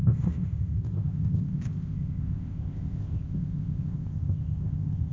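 A vehicle engine idling steadily, a low hum that dips a little in pitch just past halfway.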